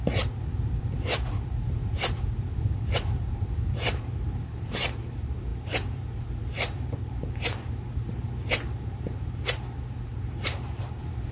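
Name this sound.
click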